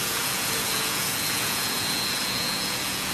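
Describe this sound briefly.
Joway P-3200EU two-blade sliding table panel saw running steadily.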